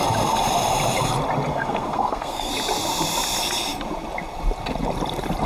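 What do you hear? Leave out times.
Scuba diver breathing through a regulator underwater.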